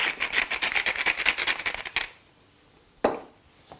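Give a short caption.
Hand-held pepper mill grinding over a salad bowl.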